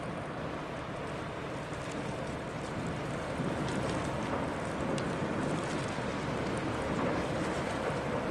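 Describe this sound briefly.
Steady drone of a harbour tug's and a container ship's engines underway, over wind buffeting the microphone.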